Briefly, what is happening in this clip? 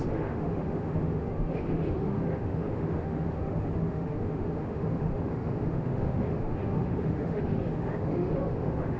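A loud, steady low hum and rumble, like a running fan or motor, with faint snatches of a voice over it.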